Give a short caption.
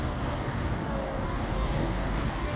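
Road traffic at a busy city intersection: cars and a bus passing.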